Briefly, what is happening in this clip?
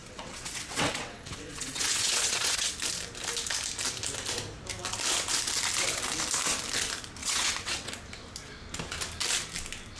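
A cardboard sports-card box and its plastic wrapping being opened by hand: crinkling and tearing, with sharp snaps and clicks scattered through.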